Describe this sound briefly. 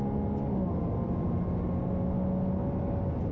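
Ferrari 296 GTB's twin-turbo V6 running at a steady note under heavy wind and road rush.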